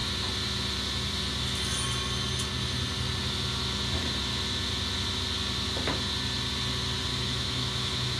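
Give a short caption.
Sliding table panel saw running steadily.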